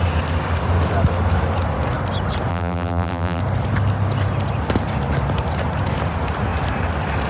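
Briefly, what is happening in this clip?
Footsteps of people and dogs walking on a paved sidewalk under steady wind rumble on the microphone.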